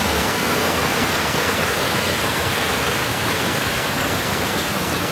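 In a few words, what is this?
train horn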